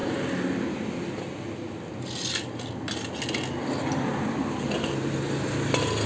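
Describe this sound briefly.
A few light metallic clicks and clinks, from a small valve fitting and a brass-headed butane torch being handled, over a steady low hum.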